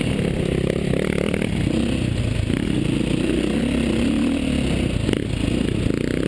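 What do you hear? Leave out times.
Dirt bike engine running close to the microphone, revving up and down repeatedly as the bike is ridden, with rattles and knocks from the chassis.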